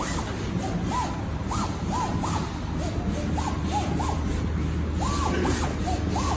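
Garment pattern plotter at work: its carriage motors give short whines that rise and fall in pitch, two or three a second, as the inkjet head makes quick moves along the rail. A steady low hum runs underneath.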